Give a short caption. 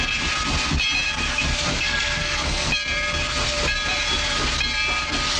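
Steam locomotive working under way, with exhaust chuffs and hissing steam, heard through an old Super 8 magnetic-stripe film soundtrack.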